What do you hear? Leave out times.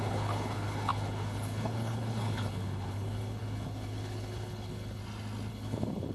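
Kubota U-40-3 mini excavator's diesel engine running steadily under hydraulic work as the machine swings and moves its boom.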